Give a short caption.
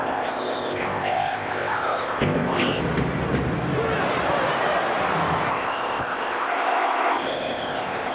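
Football stadium crowd noise: many spectators shouting and calling at once, rising and falling with the play.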